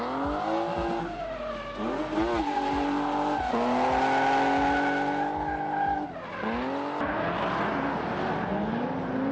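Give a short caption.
Drift cars' engines revving hard, their pitch rising and falling over and over, with tyres squealing and skidding as the cars slide through the corners.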